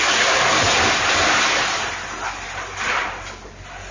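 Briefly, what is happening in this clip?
Timber splintering and debris crashing down as a Link-Belt excavator pulls apart a wooden house, in two loud stretches.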